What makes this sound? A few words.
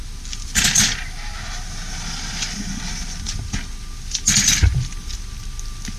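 bamboo train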